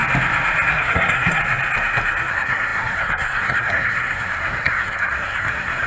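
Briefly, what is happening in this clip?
HO-scale Life-Like Proto 2000 GP30 model locomotive running, its ESU sound decoder playing a steady diesel engine sound through the small onboard speaker, heard up close over a low rumble.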